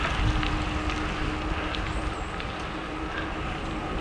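Wind rumbling on the microphone of a camera riding on a moving bicycle, with tyres rolling on asphalt underneath, a faint steady hum and a few faint ticks.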